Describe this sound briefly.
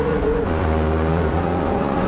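Drag car engine at full throttle, heard from a camera mounted on the car: the engine note climbs through the gears several times over, with hard cuts between runs.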